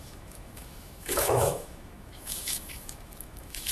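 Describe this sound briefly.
Unpacking noise: a styrofoam packing piece is lifted off a monitor.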